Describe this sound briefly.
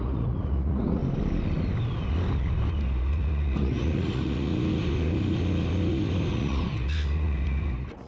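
Wind rushing over an outside-mounted camera on a pickup towing a flatbed trailer at road speed, together with the tyre and road noise of truck and trailer.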